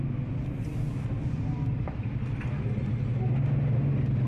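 A motor vehicle engine idling nearby, a steady low hum that swells slightly about three and a half seconds in. Faint clicks of wire being handled sound about two seconds in.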